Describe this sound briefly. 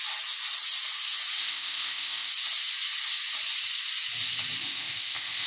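Margarine sizzling as it melts and fries in a metal wok: a steady hiss.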